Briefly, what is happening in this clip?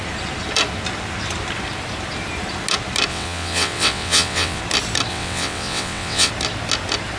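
Knife blade tapping on a round wooden cutting board while cutting food.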